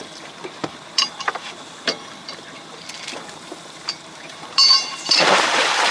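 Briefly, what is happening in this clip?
Gear being handled in a fishing boat: scattered light clinks and knocks.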